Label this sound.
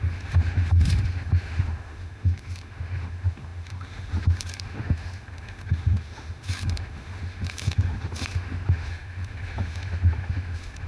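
waves on kayak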